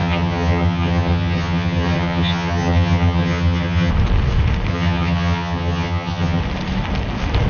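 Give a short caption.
Wind buffeting the microphone of a camera riding on a moving bicycle: a steady low rumble with light crackling.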